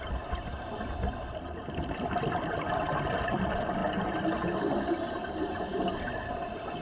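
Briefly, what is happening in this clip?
Scuba regulator exhaust bubbles heard underwater through a dive camera's housing.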